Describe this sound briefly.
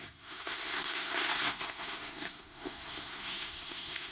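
Bubble wrap and plastic packaging crinkling and rustling as it is unwrapped by hand, in irregular handfuls.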